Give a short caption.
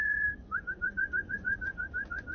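A songbird singing nearby.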